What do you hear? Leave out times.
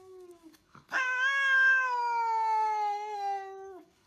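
Domestic cat meowing in long, drawn-out calls.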